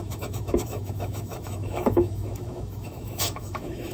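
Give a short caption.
Eraser rubbing back and forth on drawing paper, erasing pencil lines: a faint, scratchy scrubbing with a few small ticks.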